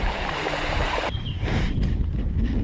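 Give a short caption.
Water splashing and sloshing as a dog swims and wades through floodwater close to the microphone, a steady churning wash.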